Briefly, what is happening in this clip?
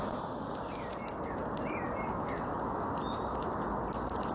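Red squirrel eating a peanut up close.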